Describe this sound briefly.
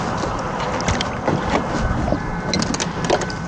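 Handling noise aboard a fishing kayak: a steady low rumble with many sharp clicks and knocks from the hull and tackle. A few brief faint whines come and go in between.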